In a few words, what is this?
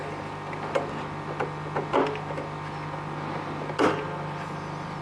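sewing machine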